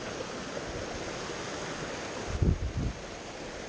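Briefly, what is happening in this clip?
Steady rushing of a small fell beck cascading over rocks, running full after recent rain.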